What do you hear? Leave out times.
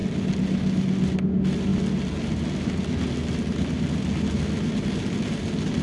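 Inside a Toyota Rush's cabin on the move in heavy rain: a steady hiss of rain and wet road under the tyres over a steady low engine hum.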